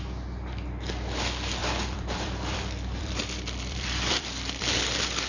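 Close rustling and crackling handling noise, growing louder over the stretch, over a steady low hum.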